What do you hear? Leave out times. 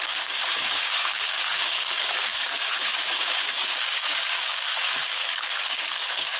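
Fish (tulingan) deep-frying in hot oil in a wok: a loud, steady sizzle with many small crackling pops, setting in as the fish goes into the oil.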